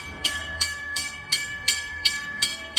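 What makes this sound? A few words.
crossing bell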